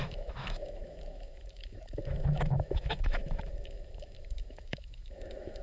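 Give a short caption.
Muffled underwater water movement, sloshing and gurgling against the microphone, with irregular low thumps.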